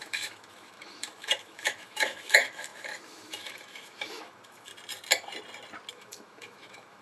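Knife and fork cutting through a breaded, fried chicken drumstick on a plate: the crust crunching, with sharp clicks and scrapes of the metal cutlery on the plate. The loudest clicks come about a second to two and a half seconds in and once more about five seconds in.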